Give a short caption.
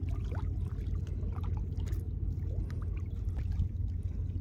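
Water sloshing and trickling as a fishing net is worked through the shallows at a muddy river edge, over a steady low rumble.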